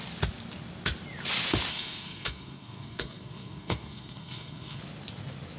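Six chopping strikes of a hand tool into soil and roots at the base of a small tree, about two every three seconds, stopping about three and a half seconds in. The tree is being dug out by hand.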